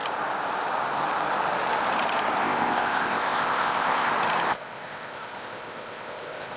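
Cars passing on an asphalt road, a steady tyre-and-engine hiss that builds louder, then drops suddenly about four seconds in to a quieter, steady traffic hum.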